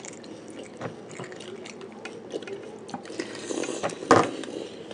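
Spoons clicking and scraping in plastic cereal bowls and milk sloshing as cereal is eaten, with many small scattered clicks and a louder thump about four seconds in.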